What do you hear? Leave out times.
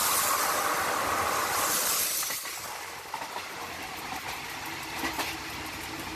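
Diesel-hauled express train running at speed. First comes the noise of wheels on rail and wind past the open side.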